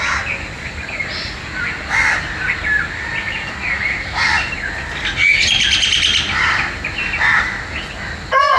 Soundscapes > Other
AMB-Morning,Rooster,Closeup,Crow,OtherBirds-Satungal,Kathmandu,Nepal-12Jul2025-0504H
Morning ambience with rooster, crow, and other birds recorded with iPhone 14 internal microphone. Recorded in Satungal, Kathmandu, Nepal.